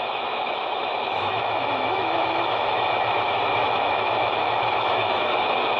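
Radio-controlled 1/14-scale Hino dump truck driving, a steady running whine and rumble that grows louder as it comes close.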